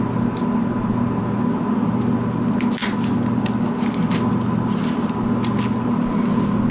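Kitchen shears snipping through a skinned ruffed grouse's wing joint: one sharp snip about two and a half seconds in, with a few faint clicks of handling. A steady low hum runs underneath.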